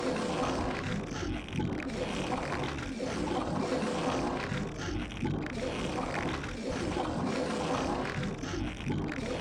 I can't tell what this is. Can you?
Sound effects > Human sounds and actions
burpfart biomachine 1 - premix 3
pass-gas, bubble-up, exhale, vomit, flatulate, fart, break-wind, rift, let-one-slip, air-biscuit, eruct, cut-the-cheese, diarrhea, poot, hiccup, death-metal, burp, discharge, rip, cesspit, belch, toot, expel, gurgle, one, regurgitate